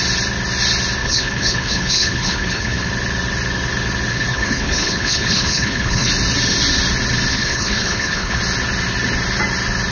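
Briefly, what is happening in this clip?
Harder & Steenbeck gravity-feed airbrush spraying paint: a steady hiss of air.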